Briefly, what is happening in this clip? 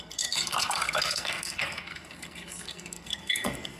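Ice cubes and glassware clinking as a dark iced drink is poured from a small glass jug into a glass cup, with liquid splashing over the ice.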